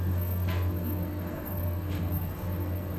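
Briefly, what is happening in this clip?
Schindler 3300 machine-room-less traction elevator.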